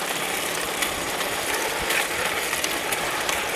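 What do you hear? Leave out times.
Homemade electric monowheel rolling along a tarmac street: steady rolling and motor noise.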